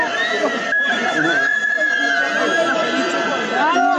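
Loud crowd of protesters blowing whistles, many shrill blasts overlapping over a dense din of crowd voices and shouting.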